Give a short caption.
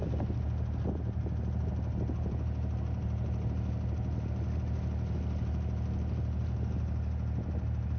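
Boat engine running steadily with a deep, even hum, heard from on board while the boat cruises.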